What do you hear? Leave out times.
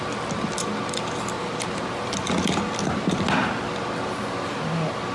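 Light clicks and taps of wooden stop-block pieces and small hardware being handled on a workbench.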